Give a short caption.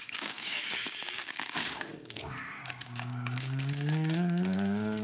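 Foil blind-box bag crinkling and crackling as it is pulled from its cardboard box and worked open by hand.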